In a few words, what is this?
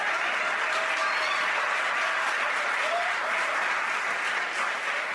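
applause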